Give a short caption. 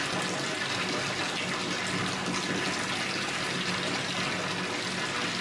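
Bath tap turned on and running steadily, its stream pouring into water already in the tub and raising foam.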